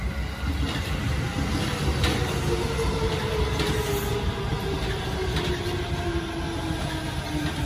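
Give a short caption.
Shin-Keisei electric commuter train pulling away from a platform: a motor whine rises in pitch as it gathers speed over a steady running rumble.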